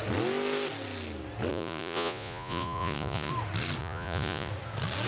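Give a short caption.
Mud-bog truck engine revving hard and repeatedly, its pitch rising and falling again and again as the throttle is worked, with regular surges of hiss between revs.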